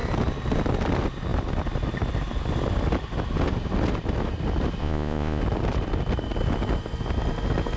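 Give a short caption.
1982 Yamaha XJ750 Seca's air-cooled inline-four engine running at road speed, heard close up over heavy wind buffeting on the microphone. The engine's pitch climbs steadily as the bike accelerates.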